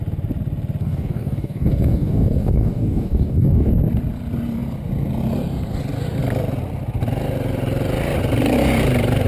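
Dirt bike engine idling with a steady rapid beat. A few sharp knocks and clatter of rocks come about one and a half to three and a half seconds in, and the sound swells briefly near the end.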